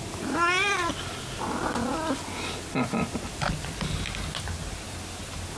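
A house cat meowing: one short call that rises and falls about half a second in. Faint clicks and taps follow around the middle.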